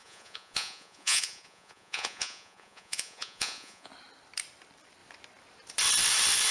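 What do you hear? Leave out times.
Ratchet and hand tools clicking and clanking on the bolts of a Ford Duratec 2.3 four-cylinder engine's timing chain.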